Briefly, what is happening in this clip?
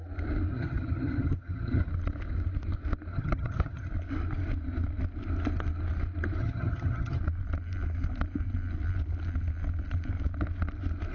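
Mountain bike riding down a rough dirt trail, picked up by a body-mounted action camera: a steady low rumble of wind and ground noise with constant rattling and clicking from the bike over the rough ground.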